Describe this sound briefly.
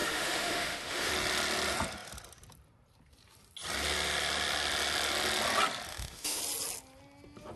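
Bubba Pro Series cordless electric fillet knife running in four bursts as it cuts fillets off a trout.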